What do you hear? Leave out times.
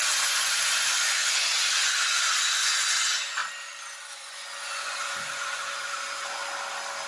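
Hychika CS-190C corded circular saw with a 24-tooth blade.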